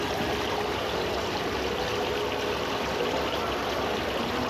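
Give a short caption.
Indoor waterfall wall: water sheeting down a tall glass panel and splashing, a steady, even rush of falling water.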